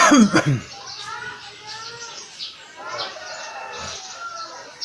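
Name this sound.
cough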